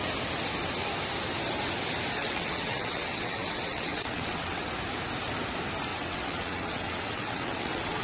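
Sekumpul waterfall: water falling and crashing, a steady, even rush of noise that does not change.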